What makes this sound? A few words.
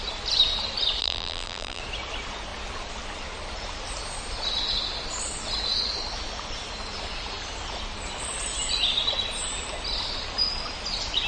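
birds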